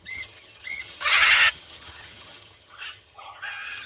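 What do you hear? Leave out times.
Blue-and-yellow macaw calling.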